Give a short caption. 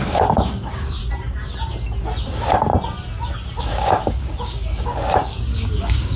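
Chickens clucking.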